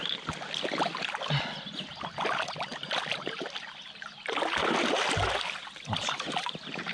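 Shallow river water splashing and trickling around hands releasing an asp, with a louder splash about four and a half seconds in. Near the end, water runs off a landing net lifted out of the river.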